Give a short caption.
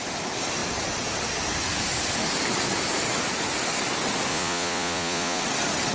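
Ocean surf breaking and washing up over a sandy beach, a steady rushing hiss.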